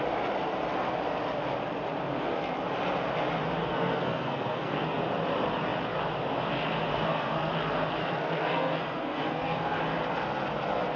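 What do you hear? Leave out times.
A field of 358 dirt modifieds racing, their small-block V8 engines running together in a loud, steady drone.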